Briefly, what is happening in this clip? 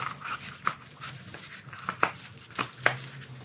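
Rubber bicycle tyre being worked onto the rim by hand.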